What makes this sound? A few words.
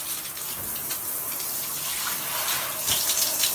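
shower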